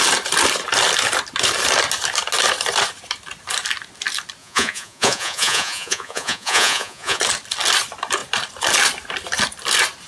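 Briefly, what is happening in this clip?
Crumpled sheet of printed paper crinkling and rustling in the hands, with dense irregular crackles.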